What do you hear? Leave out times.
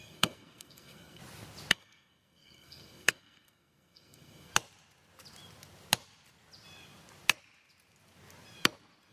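Axe chopping into the trunk of a standing tree.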